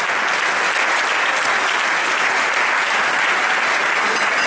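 Audience applauding steadily, a dense, even clapping that holds at the same level throughout.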